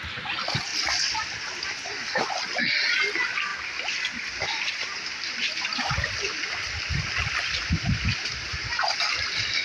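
Shallow river water flowing steadily, with repeated splashes as two people scoop water onto their faces and bodies while bathing in it; one louder splash about three seconds in.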